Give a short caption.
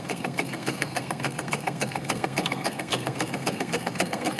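1922 James Carter brass hot-air (Stirling-type) engine running, its piston, connecting rod and flywheel crank making a rapid, even clicking clatter.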